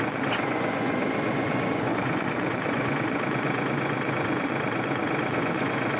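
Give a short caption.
Massey Ferguson 4707 tractor's three-cylinder turbo diesel engine running as the tractor drives, growing slightly louder.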